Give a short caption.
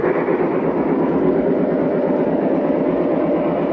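G-scale model Santa Fe Super Chief diesel locomotive running on its track, heard from a car riding along the train: a steady rolling noise of the train in motion.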